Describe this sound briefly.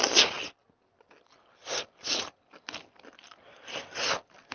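Close-up eating sounds of a person chewing and biting into chicken curry and rice eaten by hand. Irregular wet clicks and crunches run throughout.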